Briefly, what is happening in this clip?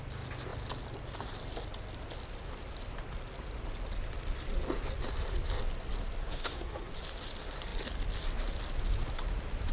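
Small clicks and crackles of roast chicken being torn apart with plastic-gloved hands and chewed, over a steady low rumble of wind on the microphone.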